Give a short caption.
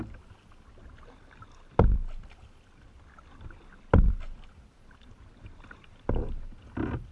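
Kayak paddle strokes in calm water.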